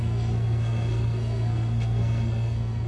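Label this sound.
hum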